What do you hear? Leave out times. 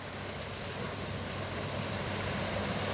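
Boat engines running steadily under way, with water rushing past the hull.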